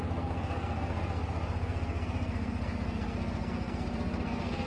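A small engine idling steadily, with a low hum and a fast, even pulse that does not change.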